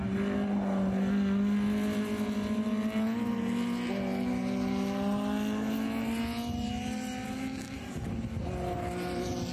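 Historic Formula Junior racing car engines accelerating past, the engine note climbing steadily in pitch. It dips for a moment about three-quarters of the way through, then a second rising engine note comes in near the end.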